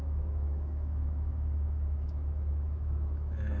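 The 2021 Corvette's 6.2-litre V8 idling in Park, heard from inside the cabin as a steady low rumble.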